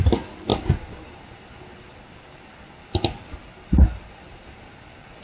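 A handful of sharp clicks from a computer mouse and keyboard, spaced irregularly, with quiet room tone between them.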